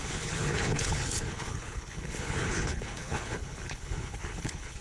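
Wind buffeting the camera microphone as a steady low rumble, with a few sharp clicks and one louder knock about a second in.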